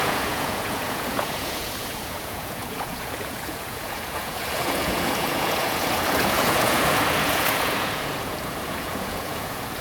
龍門港, Koto island - Small pier
Small pier, Sound of the waves
Zoom H2n MS +XY
Lanyu Township, Taitung County, Taiwan